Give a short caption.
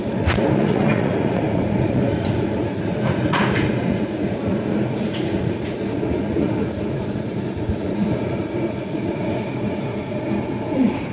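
A few sharp clicks of something being handled.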